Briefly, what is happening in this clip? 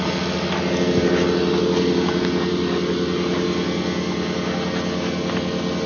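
A motor-driven machine runs steadily, a hum of several fixed tones.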